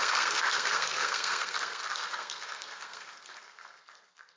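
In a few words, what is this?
applause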